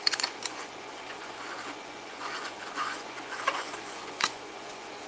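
A few light clicks and rubbing as a small brass lock cylinder is handled and fitted into a bench vise, over a steady low hum.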